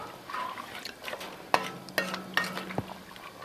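Wooden spoon stirring a thick mix of beans, onion and ham in an enamelled Dutch oven: wet scraping with several sharp knocks of the spoon against the pot's sides.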